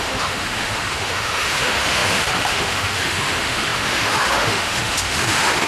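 Small waves washing in and running up a sandy beach at the water's edge, a steady rushing wash with a few faint clicks.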